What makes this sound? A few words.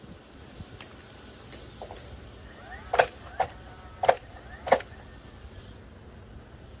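nailing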